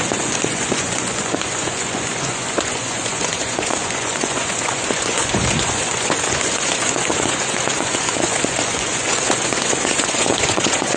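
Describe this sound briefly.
Steady rain falling on forest foliage and leaf litter, an even patter with many close drops ticking.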